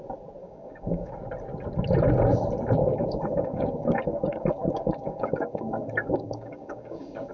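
Underwater: a rush of exhaled scuba bubbles about two seconds in, over scattered small clicks and crackles.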